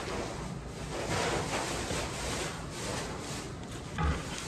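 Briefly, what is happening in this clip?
Chef's knife slicing through a kimbap roll on a wooden cutting board: soft repeated sawing strokes through the seaweed wrap and rice.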